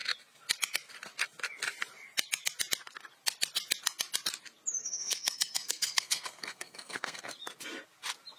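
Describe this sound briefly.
Rapid runs of sharp clicks in repeated bursts.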